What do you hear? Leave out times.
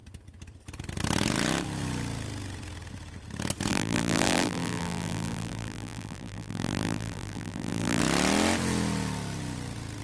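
Motorcycle engine under way, revving up and down several times as the pitch climbs and drops.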